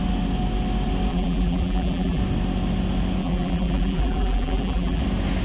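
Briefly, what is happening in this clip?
Car interior noise while driving on a highway.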